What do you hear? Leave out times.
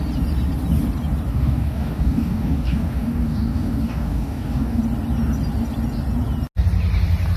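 Small birds chirping now and then, short faint calls over a steady low rumble.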